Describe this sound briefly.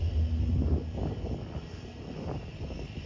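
Cessna 172K Skyhawk's four-cylinder Lycoming engine and propeller at climb power as the plane departs and climbs out overhead.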